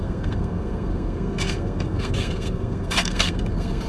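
Chewing a bite of a fried chicken sandwich, with several short, crisp crunching or rustling sounds in the second half, over a steady low rumble.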